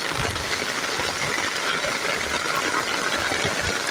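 Heavy rain falling with runoff water flowing, a steady hiss with scattered low thumps.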